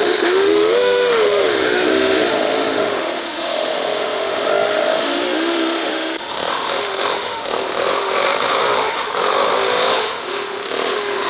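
Off-road motorcycle engine revving up and down as the bike climbs a steep, rough forest slope, its pitch rising and falling with the throttle.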